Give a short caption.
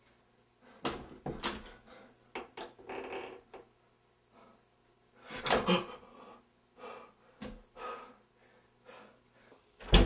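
Scattered knocks and thumps against a door in a small room.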